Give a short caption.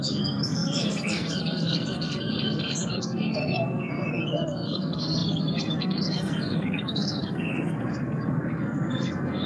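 Several small birds chirping and twittering throughout.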